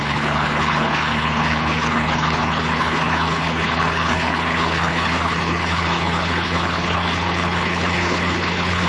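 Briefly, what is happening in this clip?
Triumph Rocket 3 R's 2.5-litre inline-three engine running at highway speed.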